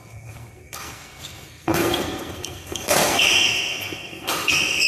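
A badminton rally: rackets hit the shuttlecock with several sharp smacks, the first about two seconds in. Short high squeaks from court shoes on the hall floor come between the hits.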